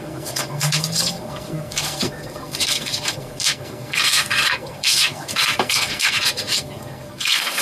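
Paper rustling in a run of quick, uneven bursts as an instruction manual and loose sheets are handled, opened and smoothed flat, with the loudest rustle near the end.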